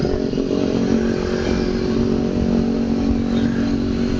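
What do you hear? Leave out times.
Motorcycle engine running while the bike rides slowly in traffic, with wind and road noise.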